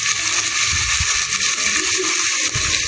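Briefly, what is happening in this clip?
Chopped onions sizzling in hot oil in an aluminium pressure cooker: a steady hiss, with a few faint knocks of a steel ladle stirring them.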